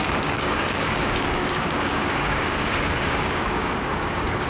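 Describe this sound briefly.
Steady rain falling, an even hiss with a few sharper drop ticks and gentle swells in intensity.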